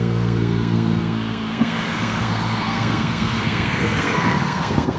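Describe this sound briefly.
Road traffic passing close by: motor scooters and a small truck.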